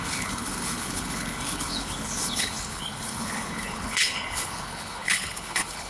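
Steel Z-profile fence post knocking twice, about a second apart, with a short metallic ring as it is handled and stood into an augered hole. Birds chirp faintly in the background.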